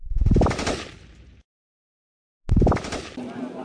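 A sudden loud burst whose pitch climbs quickly and then dies away, heard twice with a second of dead silence between them; the second runs on into the murmur and voices of people outdoors.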